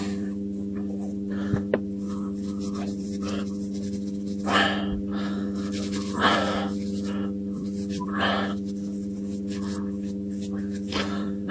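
A steady low hum, with a person's breaths puffing into the microphone several times.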